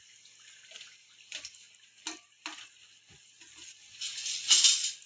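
Samosas deep-frying in hot oil on a low flame: a steady, gentle sizzle. A metal slotted spoon knocks against the pan a few times, and the sizzle swells louder for a moment near the end.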